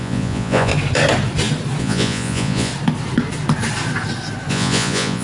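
Small plastic toy vanity table being handled: light plastic clicks, taps and rubbing, with several sharper knocks, the loudest about halfway through. A low steady hum runs underneath.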